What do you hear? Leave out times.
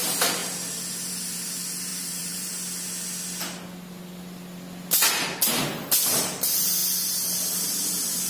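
Pneumatic cylinders on a steel rig, driven by solenoid valves, cycling. Sharp metallic clacks come as the valves switch and the pistons hit their stops, some in quick runs of three or four.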